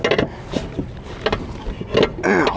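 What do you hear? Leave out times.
Repeated knocks, clicks and rattles of gear being handled in a plastic fishing kayak.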